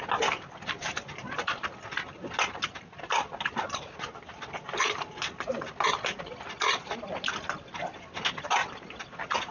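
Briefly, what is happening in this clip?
Close-up eating sounds: chewing and lip-smacking mixed with cutlery clinking and scraping on plates, heard as many short, sharp clicks at an irregular pace.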